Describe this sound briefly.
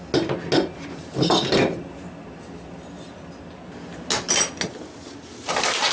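Scattered clanks and clicks of a Porter-Cable dovetail jig's metal template and fittings being handled and set down on a workbench, with a hard plastic tool case being handled in between. The knocks come in short irregular bursts.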